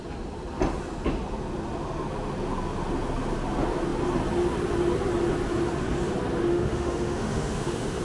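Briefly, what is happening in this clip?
Train running: a steady rumble and hum that grows slowly louder.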